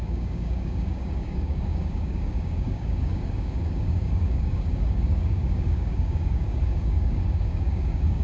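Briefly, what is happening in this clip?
Car driving along a snow-covered road.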